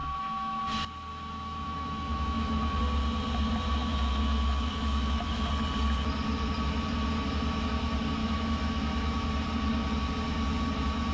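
DN Solutions Puma TT2100SYYB CNC lathe drilling Haynes 188 nickel-cobalt superalloy with a solid carbide drill under flood coolant. Steady machine hum with a constant high tone and the hiss of coolant spray; a deeper rumble sets in about a second in.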